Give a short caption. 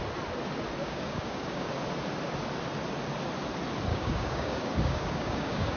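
Small waves breaking and washing up on a sandy beach: a steady hiss of surf.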